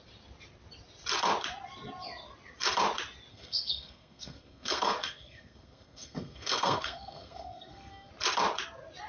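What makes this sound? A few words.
camera shutter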